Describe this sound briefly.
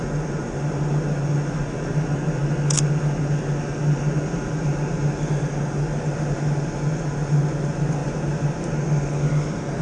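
A steady low mechanical hum, like an idling engine or a running fan, unbroken throughout, with a couple of faint sharp clicks.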